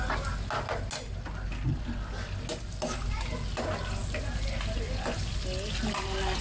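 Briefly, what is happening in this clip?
Onions and tomato frying in hot oil in a nonstick pan, sizzling and spattering, with a spatula stirring and knocking against the pan.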